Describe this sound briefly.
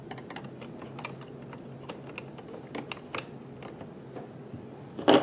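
Scattered light clicks and taps of a crochet hook and fingers on the plastic needles of an Addi Express knitting machine.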